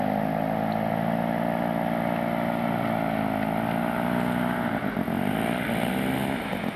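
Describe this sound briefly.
Paramotor engine and propeller running close by.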